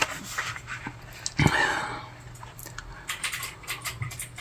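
Pages of a paperback book being handled and turned: faint paper rustles and small clicks, with one louder swish about one and a half seconds in.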